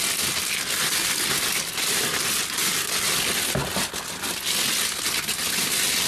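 Clear plastic packaging bag crinkling and rustling as it is pulled off a part being unwrapped, with a single light knock about three and a half seconds in.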